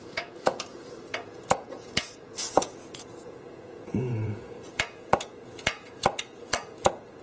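Ratcheting wrench clicking in short back-and-forth strokes, about two clicks a second, on a tight fine-thread exhaust hanger bracket bolt that only moves one or two clicks per swing.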